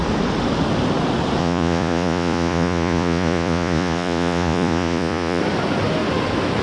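A fast river rushing over boulders in whitewater rapids: a loud, steady rush of water.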